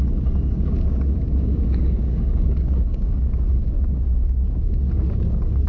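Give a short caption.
Steady, loud wind buffeting on the microphone of a bike-mounted camera at racing speed, a deep rumble with no break. Under it is a hiss from bicycle tyres on wet pavement and mud.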